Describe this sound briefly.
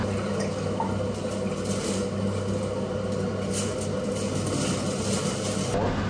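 Water running into a pot for cooking rice, with a few light clinks, over a steady low hum.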